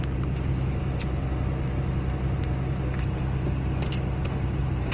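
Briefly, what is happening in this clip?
Caterpillar 320D excavator's six-cylinder diesel engine running steadily under digging load, heard from inside the cab.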